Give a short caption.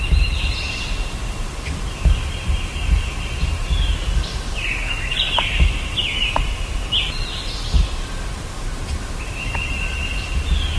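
Songbirds singing in spring woods.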